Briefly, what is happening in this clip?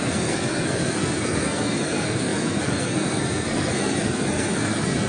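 Steady, even rushing of water pouring through a river weir's gates, unbroken throughout.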